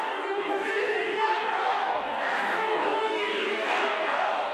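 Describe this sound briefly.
Cheerleading squad shouting a cheer in unison, many voices chanting together with crowd noise behind, and occasional thuds on the mat.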